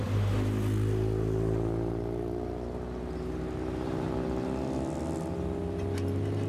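Engine and exhaust of a lowered classic Japanese car running at low revs as it rolls slowly past, a steady low note that sags a little in the middle and rises again near the end.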